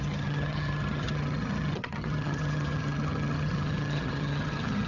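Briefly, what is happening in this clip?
Outboard motor running steadily at trolling speed, a low even hum.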